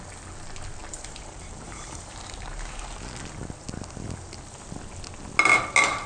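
Thin green-onion and tomato gravy simmering and bubbling in a kadai, with fried boondi just dropped into it. Two short ringing knocks come about five and a half seconds in.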